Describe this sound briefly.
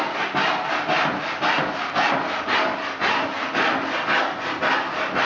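Handsaw cutting through a thin wooden board in even, continuous back-and-forth strokes.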